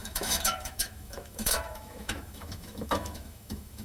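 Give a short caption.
Irregular small clicks, taps and scratches of hands working a plastic zip tie and sensor wire in among a refrigerator evaporator's aluminum fins.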